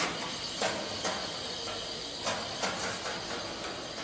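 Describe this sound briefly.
Metal roll forming factory machinery running, with a steady mechanical noise and frequent sharp metal clanks and knocks.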